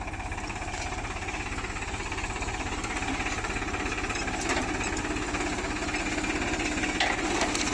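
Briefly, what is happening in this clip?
Farm tractor's diesel engine running steadily under load as it pulls a multi-row seed drill through a field.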